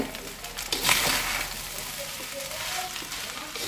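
Fried rice sizzling in a wok while a metal spatula stirs and scrapes it around the pan, the loudest scrape about a second in.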